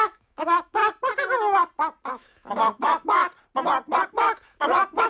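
Chicken clucking in a fast run of short, pitched calls, about four a second, some sliding in pitch.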